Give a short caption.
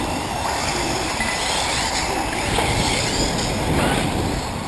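Wind rumbling on the microphone, with the faint whine of electric 1/8-scale RC buggies rising and falling as they race.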